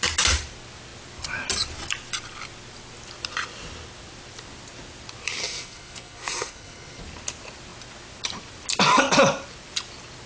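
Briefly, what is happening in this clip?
Eating sounds: metal chopsticks and a spoon clicking and tapping against dishes, with chewing and sipping of kimchi stew, over a faint steady hum.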